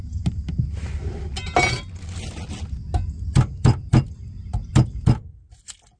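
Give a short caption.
Chef's knife chopping vegetables on a wooden cutting board: runs of quick, sharp knocks of the blade hitting the wood.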